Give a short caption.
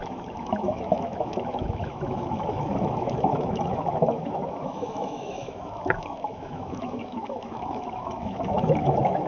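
Underwater sound picked up through a camera's waterproof housing: muffled crackling, gurgling and bubbling of moving water.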